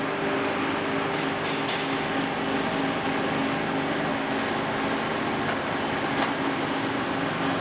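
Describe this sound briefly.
Machinery running on an aluminium extrusion line.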